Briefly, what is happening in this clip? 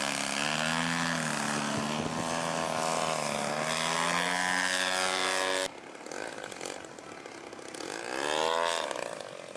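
Engine and propeller of a large radio-controlled aerobatic model airplane, the pitch rising and falling with quick throttle changes while the plane hangs nose-up in a hover.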